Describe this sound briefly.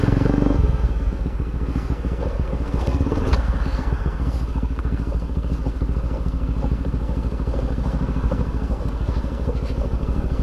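Motorcycle engine running steadily while riding, with wind on the microphone.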